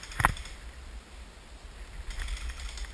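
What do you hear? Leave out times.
Airsoft rifle fired full-auto in four short bursts of rapid clicking shots.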